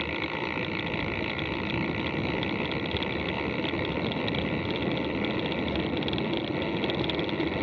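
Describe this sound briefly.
Steady rushing noise of a mountain bike being ridden on a dirt track: wind over the microphone and tyres rolling on the ground.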